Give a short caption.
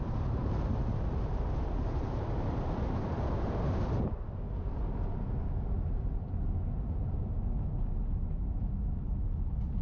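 Van driving on the road, heard from inside the cab: a steady low engine and road rumble.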